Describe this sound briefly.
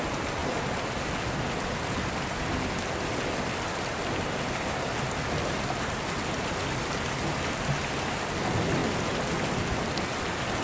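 Steady heavy rain with deep rolling thunder rumbling in a few times.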